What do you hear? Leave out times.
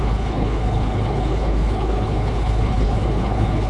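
1947 Cessna 140's engine and propeller running steadily in flight, heard from inside the small cabin as a constant loud hum with a steady tone over the wind noise.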